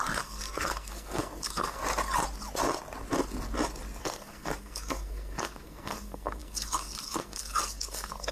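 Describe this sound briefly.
Close-miked ASMR eating: a person biting into and chewing hard, crunchy chunks of food, a dense run of sharp crackling crunches with no pause.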